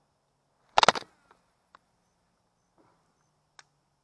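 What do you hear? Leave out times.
Sharp knocks and clicks of gear being handled on a fishing kayak.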